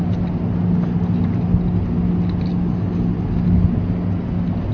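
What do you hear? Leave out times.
A steady, low mechanical hum, like a running motor or engine, with faint footsteps on a dirt path.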